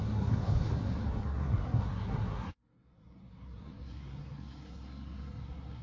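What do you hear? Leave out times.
Semi trucks' diesel engines running alongside a moving car, a deep steady rumble over road and wind noise heard from inside the cabin.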